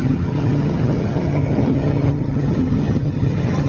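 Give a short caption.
Corail passenger coaches of a train hauled by SNCF BB 26000-class electric locomotive BB 26037 rolling past on the rails, a continuous wheel-and-rail rumble.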